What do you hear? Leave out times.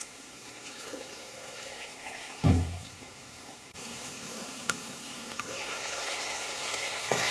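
Scattered knocks and clicks of firewood and cookware around a cast-iron wood-burning stove.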